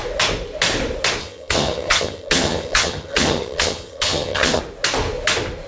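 Jump rope skipping on a hardwood floor: a steady rhythm of sharp slaps, about two and a half a second, as the rope hits the floor on each turn.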